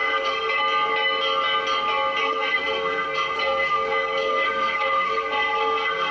Ano Petali, Sifnos, Greece - Sifnos Bells - August 15th
August 15th is a major religious holiday in Greece. in the morning, all churches ring their bells. the recording is of this soundscape, facing east from the point on the map, with many small churches on either side of the valley at various distances. the original was 150 minutes long, so this is an edited version. (AT8022, Tascam DR40)